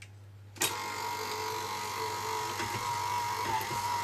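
KitchenAid Artisan stand mixer starting with a click about a second in, then its motor running steadily with a constant hum as the dough hook kneads donut dough with the butter worked in.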